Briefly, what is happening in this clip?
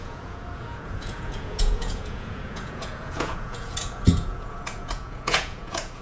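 Handling of a small cardboard trading-card box and the cards inside.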